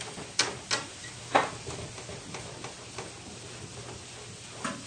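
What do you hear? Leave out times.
Felt eraser wiping a chalkboard, a soft rubbing broken by several sharp taps and knocks of the eraser against the board.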